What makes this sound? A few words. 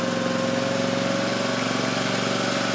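boat engine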